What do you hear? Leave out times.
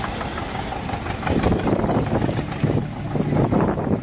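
Zetor 25A tractor's two-cylinder diesel engine running at low speed as it drives past, with a regular beat of firing strokes.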